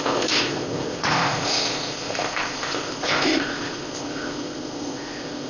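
Kitchen doors being handled: a refrigerator door shuts with a sharp thud a little under one and a half seconds in, then a few lighter clicks and knocks between two and a half and three and a half seconds in as a wall cabinet door is swung open. A faint steady hum runs underneath.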